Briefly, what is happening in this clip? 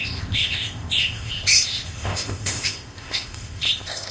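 A group of lovebirds chirping and squawking, many short shrill calls overlapping over a low steady hum.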